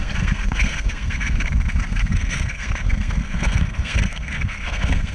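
Heavy wind buffeting on the camera microphone over the rushing hiss of water spray, from an inflatable ring towed at speed behind a speedboat.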